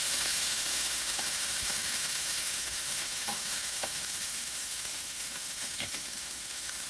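Sliced onions sizzling steadily in hot oil in a stainless steel frying pan, stirred with a wooden spoon.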